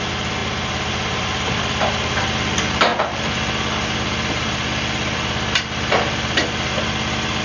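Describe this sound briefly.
Homemade bandsaw mill's small engine idling steadily, with a few sharp knocks as the heavy squared spruce beam is turned and set on the mill's track.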